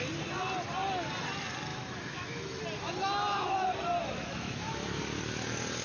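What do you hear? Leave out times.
A crowd of many men on foot, voices talking and calling out over one another in a steady din.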